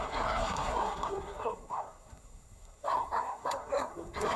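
A dog barking and yelping in short, high yips that rise and fall in pitch, in bursts, with a quieter gap about one and a half seconds in.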